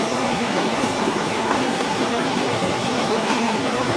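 Steady room tone: an even hiss with a faint steady hum, and no distinct events.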